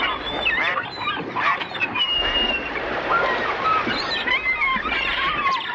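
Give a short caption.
Waterfowl on a lake calling, many short calls overlapping throughout, with a low rumble coming and going underneath.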